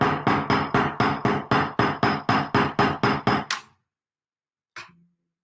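Texturing hammer (Now That's A Hammer) striking a small metal jump ring on a steel bench anvil in quick, even blows, about four a second. Each blow has a light metallic ring. The blows flatten, texture and work-harden the ring. They stop about four seconds in, and one faint tap follows.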